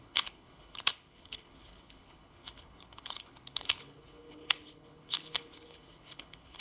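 Stickerless pyramid-shaped twisty puzzle being turned by hand: its plastic pieces click and clack as layers snap past each other, in irregular sharp clicks a few times a second.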